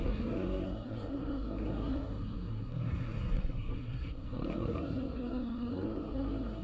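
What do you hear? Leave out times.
Husqvarna dirt bike engine running under way, its pitch climbing and dropping again and again as the throttle is opened and closed.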